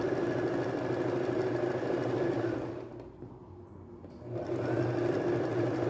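Singer domestic sewing machine running steadily as it sews a zigzag stitch along a fabric edge. It stops about two and a half seconds in, pauses for about a second and a half, then starts up again and runs on.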